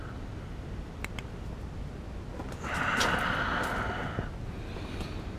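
A man's long, breathy exhale, starting a little over two and a half seconds in and lasting under two seconds, with a few faint clicks and scuffs before it.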